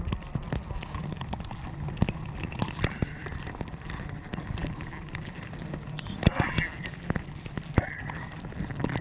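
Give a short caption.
Rustling and scraping close to the microphone as a climber moves against leaves, twigs and tree bark, with many scattered sharp crackles and clicks.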